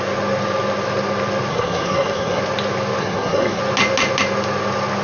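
Steaming pot of chicken and mushroom sauté simmering, under a steady hum. A spatula stirs it and clinks against the pot a few times about three and a half seconds in.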